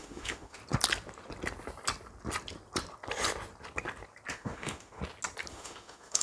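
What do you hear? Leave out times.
People eating at a table: chewing and biting, with many small, irregular clicks of chopsticks and spoons against bowls and plates.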